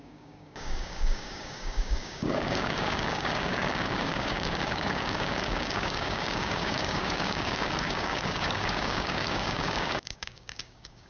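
Paper pages rustling as a cookbook is leafed through, then a steady sizzle of braised pollack cooking in a pot that cuts off abruptly. Near the end come a series of sharp snaps as gloved fingers pinch the stems off green chili peppers.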